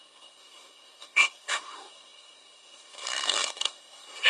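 Tabby cat making short, squeaky meows: two quick calls about one and a half seconds in, the second sliding down in pitch, and another brief rising call near the end. A soft rustle comes a little past halfway.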